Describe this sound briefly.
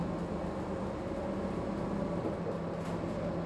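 Heuliez GX 137 city bus standing with its engine idling, a steady hum.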